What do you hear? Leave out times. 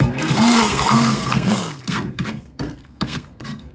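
Stick blender motor running while puréeing thick roasted vegetables and stock.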